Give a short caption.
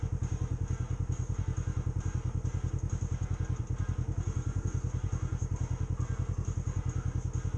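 Side-by-side UTV engine idling steadily, heard from the driver's seat, with a thin steady high whine above it.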